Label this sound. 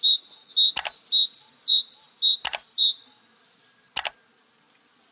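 bird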